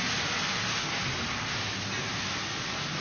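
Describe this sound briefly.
A steady, even hiss, brightest in the high range.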